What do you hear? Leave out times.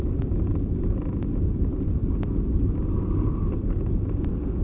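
Car cabin noise while driving on a wet road: a steady low rumble of tyres and engine, with a few faint scattered ticks.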